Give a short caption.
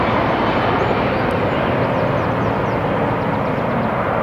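Jet engines of an easyJet Airbus A320-family airliner at approach power, gear down on landing approach, flying low overhead.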